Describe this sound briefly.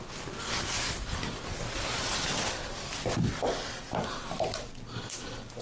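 Double H combat jump boots stomping and crushing a plastic microwave cup on a tile floor: cracking crunches and heavy boot impacts.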